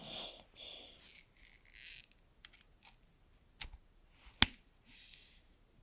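Gloved hands handling AirPods Max headphones and their packaging. Soft paper rustles come first, then two sharp clicks about four and nearly four and a half seconds in, the second much the loudest, as the earcup and its charging cable are handled.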